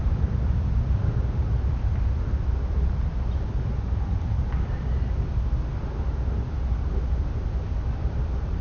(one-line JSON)
{"title": "Morasko Nature Reserve - top of the hill", "date": "2017-01-15 12:28:00", "description": "recorded on the top of Moraska hill. It's the highest point in the Poznan area at 153m. Some winter ambience, family approaching and sledding down the hill. (dony d50)", "latitude": "52.48", "longitude": "16.89", "altitude": "156", "timezone": "Europe/Warsaw"}